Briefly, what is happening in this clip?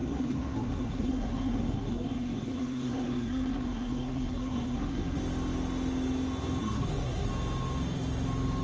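Caterpillar AP1055F asphalt paver's diesel engine running steadily with a strong hum.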